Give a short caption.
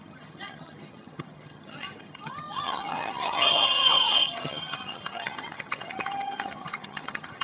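Players and onlookers shouting short calls across an outdoor soccer field, with a few sharp knocks of the ball being kicked.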